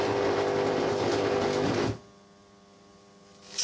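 High-voltage arc from two series-connected potential transformers ballasted with microwave-oven transformers, buzzing with a strong mains hum. It cuts out abruptly about one and a half seconds in, then comes back with a sharp snap near the end.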